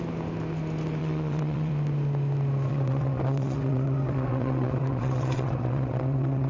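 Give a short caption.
Citroën Saxo VTS's 1.6-litre four-cylinder engine at full throttle, heard from inside the cabin on track.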